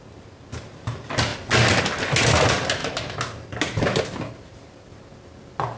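Large plastic pouch of dextrose powder rustling and crinkling as it is handled and set down on a kitchen counter, after a few light clicks, with a short knock near the end.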